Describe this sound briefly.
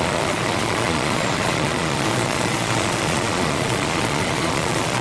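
Fire truck's engine and pump running steadily, a constant hum under a broad hiss.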